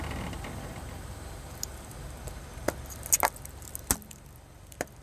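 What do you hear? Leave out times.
Car tyre rolling slowly over plastic slime tubs, the plastic cracking and snapping in a run of sharp cracks, with a few louder snaps as tubs burst. The sound comes in several short takes that cut in and out abruptly.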